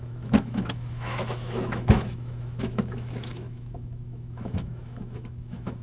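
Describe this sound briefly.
Blue shipping tape being peeled off a printer's plastic casing: three spells of crackly ripping and crinkling, with a few knocks from handling the printer, over a steady low hum.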